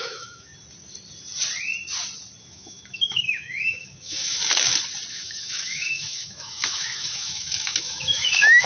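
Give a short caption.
Rustling and tearing of grass and weeds handled and pulled by hand.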